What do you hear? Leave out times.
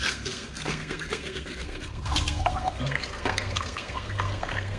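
Water running and splashing from a sink tap while fish are cleaned and rinsed, with scattered clicks and knocks of hands and fish against the tub.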